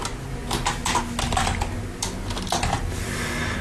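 Computer keyboard typing: a run of irregular key clicks, bunched mostly in the first three seconds.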